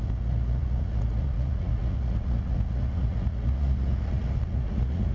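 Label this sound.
bus engine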